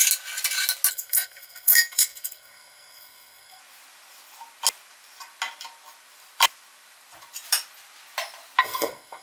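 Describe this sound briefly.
Adjustable wrench clinking against a nut and the steel mounting plate as a bolt is tightened.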